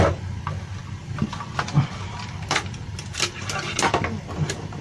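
Handling noise from a Tenda F3 wifi router's plastic case and swinging antennas as it is turned over and set on a workbench. A sharp knock at the start is the loudest sound, followed by scattered lighter plastic clicks and taps.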